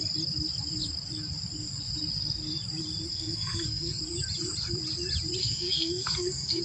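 Steady high-pitched chorus of crickets and other insects, with a low call pulsing about three times a second underneath and wind rumbling on the microphone.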